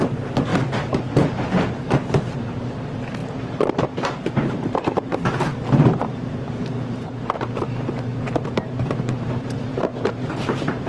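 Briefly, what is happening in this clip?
Plastic trays knocking and clattering on a stainless steel worktable as raw crabs are handled and tipped into a plastic tub, over a steady low machine hum.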